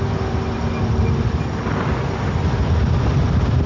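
Honda Dominator NX650's single-cylinder engine running steadily while the bike is ridden, with a rapid low pulsing. The engine is damaged: a fault the rider hears as a clacking.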